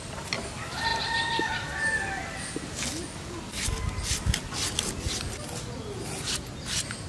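A rooster crowing once, a long call starting about half a second in, followed by a run of sharp clicks and knocks.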